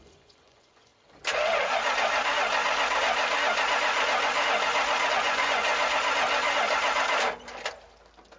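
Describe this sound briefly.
Cold start of a 1982 Dodge Power Ram's 360 V8 with a Carter Thermo-Quad four-barrel carburetor, after it has sat for about a month.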